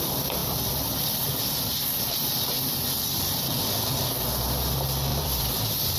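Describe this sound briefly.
Chopped pak choi and onion sizzling gently over low heat in a frying pan, with a steady hiss, while a wooden spatula stirs them, scraping and clicking against the pan now and then.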